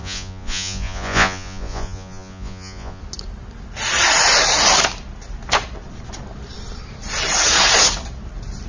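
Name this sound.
knife cutting paper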